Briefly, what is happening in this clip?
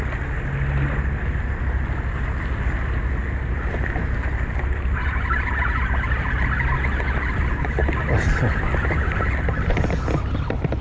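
Spinning reel being cranked steadily to retrieve line, its gears whirring.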